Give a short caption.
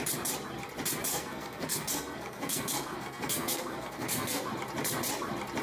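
Automatic single-head wire twisting and terminal crimping machine running through its cycle over and over.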